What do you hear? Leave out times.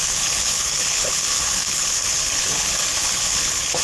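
Steady sizzling of browned onions and flour-coated beef chunks frying in an enamelled casserole pot, with a few faint ticks as beef pieces are dropped in.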